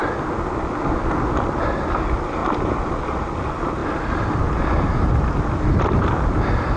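Wind rushing over the microphone of a camera on a moving bicycle, a low rumble that grows louder in the last few seconds, with a few faint clicks.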